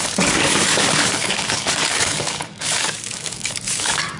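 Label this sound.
candy wrapper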